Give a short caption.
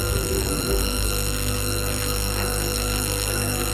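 Steady electrical hum made of many steady tones at once, with a few faint short calls now and then.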